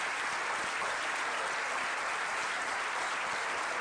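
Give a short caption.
A large seated audience applauding steadily.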